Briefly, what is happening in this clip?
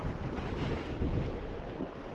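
Sea surf washing over shore rocks, with wind on the microphone.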